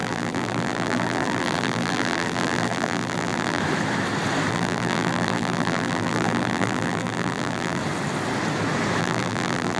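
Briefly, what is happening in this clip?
Steady rushing noise of choppy river water and wind.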